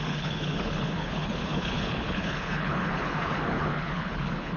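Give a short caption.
Road traffic passing a cyclist, several vehicles swelling up and fading away over a steady low rumble of wind on the microphone.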